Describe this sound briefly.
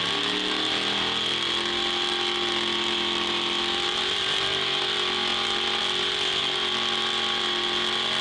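Holden WB ute's 355 cubic-inch V8 held at high revs in a burnout, its rear tyres spinning and squealing on concrete.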